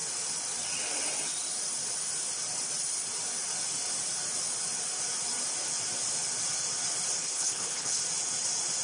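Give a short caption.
Metal lathe running while a twist drill bores into a spinning stainless steel workpiece, giving a steady high hiss over the machine's hum.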